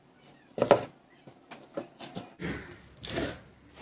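Handling noises at a work table: a few light knocks and clicks of small objects being picked up and set down, the loudest about a second in. A soft rustle follows in the second half.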